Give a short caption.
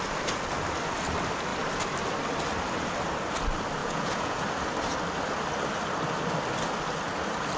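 Steady rushing noise of lake water and wind, with a few scattered sharp knocks.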